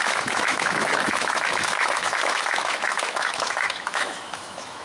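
Audience applauding, a dense patter of hand claps that thins out and stops about four seconds in.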